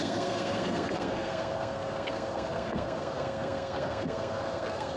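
Steady electric hum of a bass boat's trolling motor, with a rush of water noise in the first second and a few light knocks on the boat, the sharpest about four seconds in.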